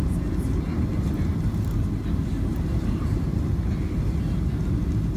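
Steady low rumble of an airliner's engines and rushing air, heard inside the passenger cabin on the landing approach.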